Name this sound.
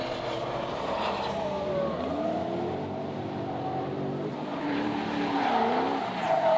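drift car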